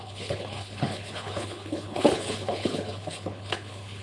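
Paper and packaging being handled: irregular rustles and light taps, with a steady low hum underneath.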